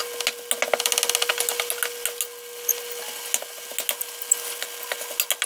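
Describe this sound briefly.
Wooden spatula stirring ground beef as it browns in a frying pan: irregular light clicks and scrapes of wood on the pan and the crackle of the cooking meat.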